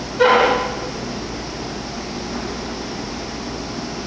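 A single short, loud pitched call about half a second in, fading quickly, over a steady background hiss.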